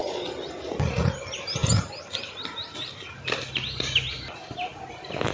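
Small birds chirping in quick, short calls throughout. Two dull low thuds come a little after one second and at one and a half seconds in, and a sharp knock comes near the end.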